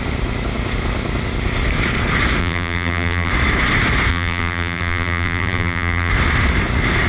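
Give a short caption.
Wind on the microphone and water rushing past the hull of a small sailboat heeled over and driving through choppy water.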